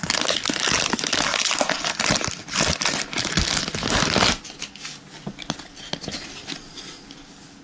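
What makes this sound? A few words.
foil wrapper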